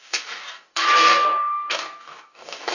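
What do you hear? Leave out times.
Wrapping paper crinkling and rustling as it is pressed, smoothed and folded around a large box, in quick irregular crackles.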